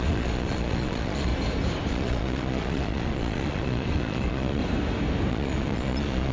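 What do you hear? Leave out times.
Autorack freight cars rolling past at track side, their steel wheels running steadily on the rails.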